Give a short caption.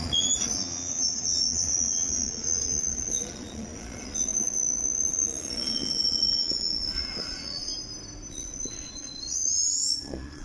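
London Underground Northern Line 1995-stock tube train at the platform.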